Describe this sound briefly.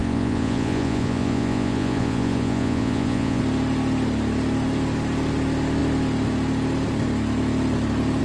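Linhai ATV engine, mounted bare in the stripped frame, idling steadily with a constant hum.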